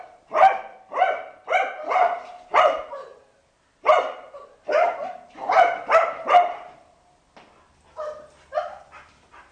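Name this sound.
dog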